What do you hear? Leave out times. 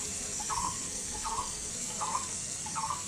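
An animal calling in the background.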